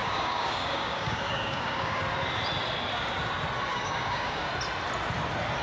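Steady hubbub of a large hall full of volleyball courts: crowd voices mixed with volleyballs being hit and bouncing on the floors, none of it standing out above the rest.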